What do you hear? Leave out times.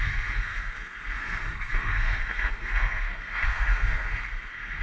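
Skis scraping and sliding over firm, tracked snow on a fast descent, with wind buffeting the microphone.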